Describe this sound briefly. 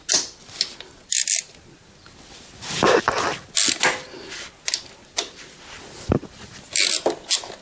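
8 mm socket wrench undoing the bolts of a motorcycle's front sprocket cover: scattered sharp metallic clicks, taps and short scrapes as the tool is worked and the bolts come out.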